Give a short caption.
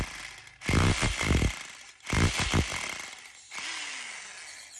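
German-made 720 W corded electric drill boring into a wooden block in three short, loud bursts.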